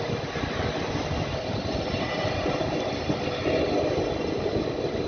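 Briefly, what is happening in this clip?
Dutch level-crossing bells ringing steadily.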